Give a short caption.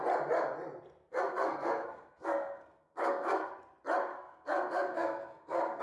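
A large dog barking in rapid volleys of two to four barks with short pauses between them.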